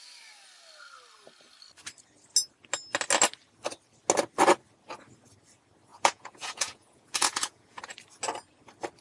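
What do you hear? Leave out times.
Angle grinder running and grinding steel.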